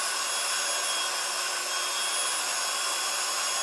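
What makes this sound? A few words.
air pump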